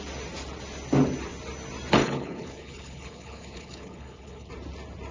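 Three-side-sealing plastic bag making machine running with a low steady hum, and two sharp knocks about a second apart in the first half, the second a sharper click.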